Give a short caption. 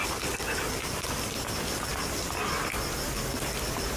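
Siberian husky panting and licking at a toothbrush smeared with toothpaste, with small wet clicks of its tongue and teeth on the brush. A steady high insect drone runs behind.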